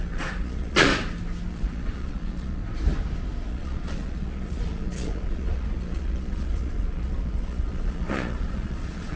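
Supermarket refrigerated display cases humming steadily and low, with a few scattered clicks and knocks of handling. The sharpest knock comes about a second in, and a cluster near the end fits a glass fridge door being opened.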